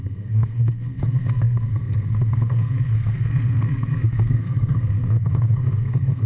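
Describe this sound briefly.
Mazda Miata's stock 1.6-litre four-cylinder engine pulling hard as the car accelerates.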